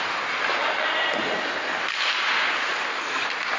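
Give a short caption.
Ice hockey play in an echoing rink: skates scraping the ice, with frequent sharp clacks of sticks and puck, over a constant wash of arena noise and scattered voices calling out.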